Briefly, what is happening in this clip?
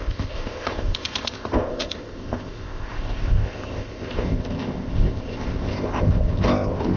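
A mountain bike ridden fast on a dirt trail: wind buffeting the camera microphone and the tyres rumbling, with scattered clicks, knocks and rattles from the bike over bumps.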